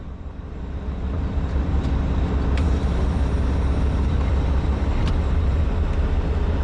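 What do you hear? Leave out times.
Rain pelting a truck cab's roof and windshield over the steady low rumble of the idling truck.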